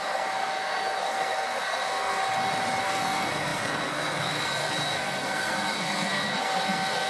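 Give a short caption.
John Deere tractor pulling a 24-row planter at work, its engine and machinery running steadily.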